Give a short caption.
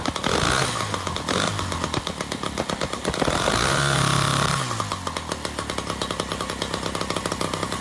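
Rotax 185 two-stroke engine running steadily just after its first start, still on its unadjusted carburetor.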